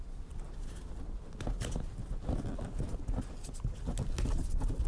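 Gloved hands pulling canvas fabric tight and pressing it onto the glued edge of a fiberglass quarter-top shell: irregular taps, clicks and rustles, sparse at first and more frequent from about one and a half seconds in.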